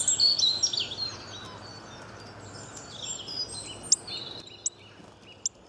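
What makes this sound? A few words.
bird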